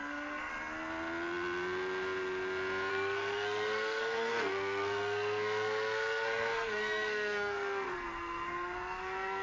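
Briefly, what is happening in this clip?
Sport motorcycle engine heard onboard at racing speed, held at high revs through a run of corners.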